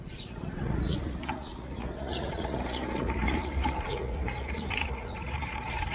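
A bicycle being ridden over paving stones: a high squeak repeats about twice a second over the rumble of the tyres, which grows louder about half a second in.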